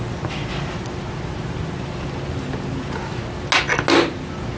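Small parts and a hand tool being handled on a wooden tabletop: a quick run of about four sharp clicks and taps a little before the end, the last the loudest.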